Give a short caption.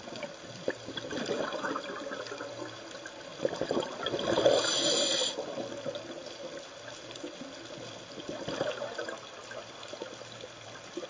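Scuba diver's regulator breathing heard underwater.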